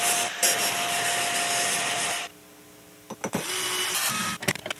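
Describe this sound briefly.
Abrasive blast gun in a sandblasting cabinet blasting rust off a ball-peen hammer head: a loud hissing rush that surges and eases.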